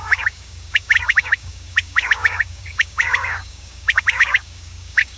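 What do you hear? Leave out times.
Common quail calling: a rapid series of short calls in bunches, with only brief gaps between them, over a steady low hum.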